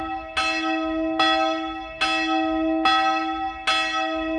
Wyspa Sobieszewska, Gdańsk, Poland - Dzwony